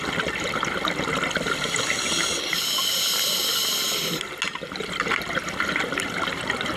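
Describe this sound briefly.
Breathing heard underwater.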